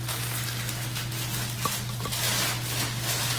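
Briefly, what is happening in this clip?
Packaging rustling and crinkling as a small parcel is unwrapped by hand.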